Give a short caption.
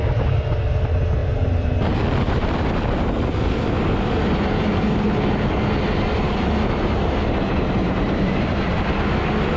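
Mini jet boat's Yamaha 1053 cc four-stroke engine running hard under way over a steady rush of water.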